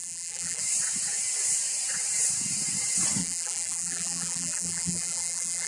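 A high, dense hiss that swells in even pulses about every three-quarters of a second, typical of an insect chorus in the trees. It starts suddenly about a third of half a second in.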